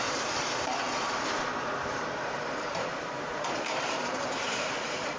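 Metal oven peel scraping and clattering on the deck of a bakery deck oven as a load of baked rolls is slid out, with several sharp scrapes over a steady hiss.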